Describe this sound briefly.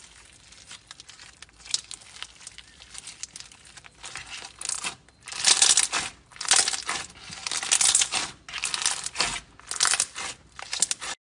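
Crunchy slime pressed with a wire masher, crunching and crackling in dense bursts.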